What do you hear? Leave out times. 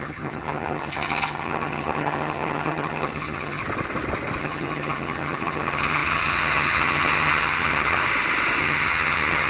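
Diesel tractor engines working hard under load while one tractor tows another out of deep mud.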